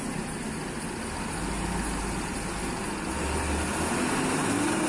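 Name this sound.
bus engine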